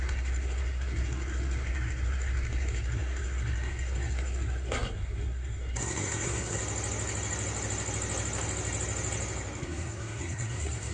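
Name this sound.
truck engine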